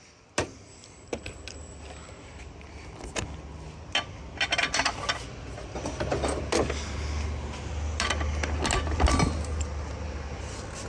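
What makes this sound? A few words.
impact wrench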